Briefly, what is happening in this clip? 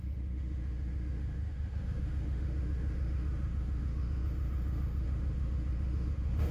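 Saturn Sky Redline's turbocharged 2.0-litre Ecotec four-cylinder idling steadily on six-month-old pump E85, heard from inside the cabin. It is blipped a few times.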